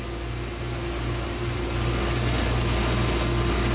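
Steady hum and rushing noise of a fish hatchery's tank room: a low hum with a steady tone above it, growing gradually louder.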